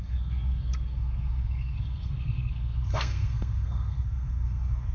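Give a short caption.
Spinning rod whipped forward in a cast.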